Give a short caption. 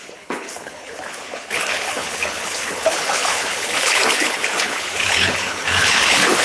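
Paddles dipping and water splashing around inflatable canoes, with scattered small knocks.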